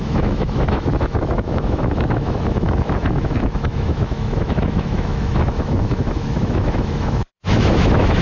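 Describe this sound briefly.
Wind buffeting the microphone aboard a moving boat.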